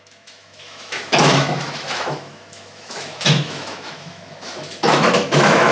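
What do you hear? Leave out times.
A heavy motorcycle being pushed up onto a lift table and into its steel front-wheel chock.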